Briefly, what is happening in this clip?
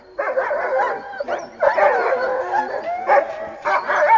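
A pack of sled dogs giving scattered whines and yips.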